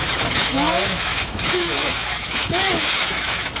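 Short wordless shouts and exclamations from young people, over a rustling noise that comes and goes in bursts.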